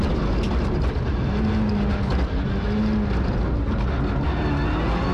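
Rally car engine heard from inside the cabin, running hard, its note climbing and then dropping back several times as it changes gear.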